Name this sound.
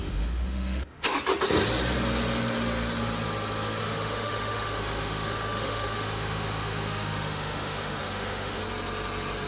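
car engine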